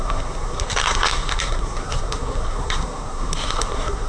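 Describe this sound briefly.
Items being handled on a wooden desk.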